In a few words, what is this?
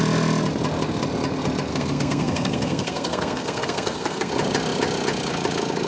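motorcycle engine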